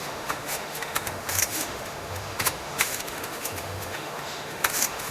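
Sharp, irregular clicks of poker chips being handled and fiddled with at the table, over a low hiss of room tone.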